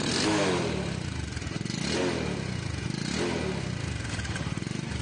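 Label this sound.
motorcycle engine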